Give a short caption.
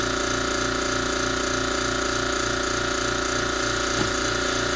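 An engine idling steadily, with an even low throb and unchanging tone.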